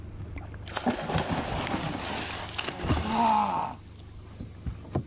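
Heavy splashing and churning of water for about three seconds as a shark thrashes at the surface, with a short shout near the end of it. It then drops back to light water and wind noise.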